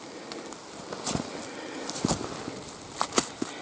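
Footsteps on dry forest litter of leaves and pine needles, about one step a second, each with small sharp crackles.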